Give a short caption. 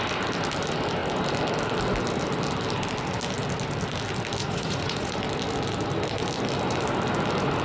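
Boeing 737-400 CFM56 jet engines on the landing rollout and taxi.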